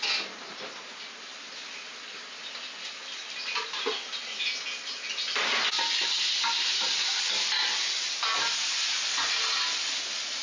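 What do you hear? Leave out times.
Stir-frying in a wok: food sizzling loudly in hot oil, with scattered clanks of a metal ladle against the wok.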